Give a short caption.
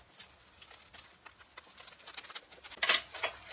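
Paper pages of a dictionary being cut out one after another: faint, irregular scratchy cutting strokes and rustling paper.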